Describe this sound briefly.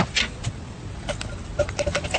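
Batter being beaten with a wire whisk in a glass bowl: quick rhythmic scraping and clinking strokes, in two long stretches. Scattered sharp taps and knocks come from the bowl and cake pan being handled.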